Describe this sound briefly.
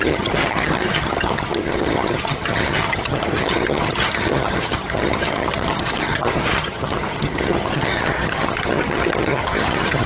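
Footsteps of a hiker walking a narrow dirt trail.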